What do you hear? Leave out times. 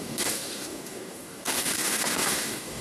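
Rustling and crackling of dry banana-leaf litter with scattered sharp knocks and clicks.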